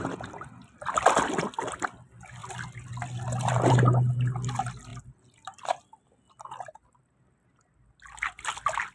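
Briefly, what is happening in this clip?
Water splashing and sloshing in irregular bursts, with two short pauses, as a plastic toy car is washed by hand in a tub of muddy water.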